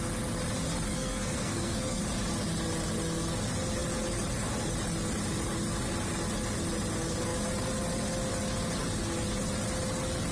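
Fortschritt E-281 self-propelled forage harvester running under load while chopping maize, heard from inside the cab: a steady engine and cutterhead drone with a few faint tones that waver slightly in pitch. The chopper's stationary knife has been freshly built up by welding and sharpened.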